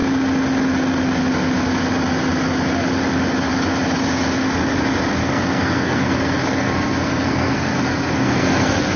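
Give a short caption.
Heavy diesel equipment engines running steadily: the excavator and the self-loader truck with its hydraulics.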